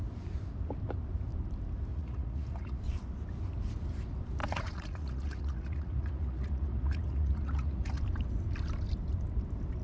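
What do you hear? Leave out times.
Water sloshing and splashing in a plastic bucket as hands rinse a freshly caught sea creature, with scattered small splashes and handling clicks over a steady low rumble.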